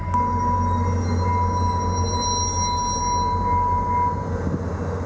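VIA Rail F40PH diesel locomotive and passenger cars rolling into the station, with a steady low engine rumble. High, steady wheel squeals rise over it in the middle and fade near the end.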